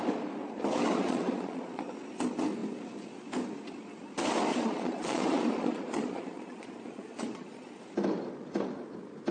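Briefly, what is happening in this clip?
Many fireworks going off at once: a continuous run of irregular bangs.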